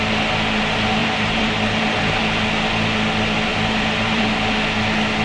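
Steady low hum with hiss, even and unchanging: the background noise of an old film soundtrack between lines of narration.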